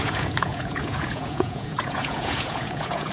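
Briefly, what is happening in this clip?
Footsteps wading into a flooded rice paddy: muddy water sloshing and rice plants rustling in short irregular bursts over a steady background hiss.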